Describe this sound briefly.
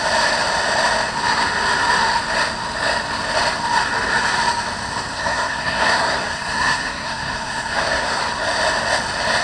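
Fire hose nozzle spraying water onto a burning car.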